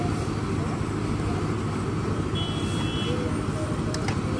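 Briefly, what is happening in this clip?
Street-food stall ambience.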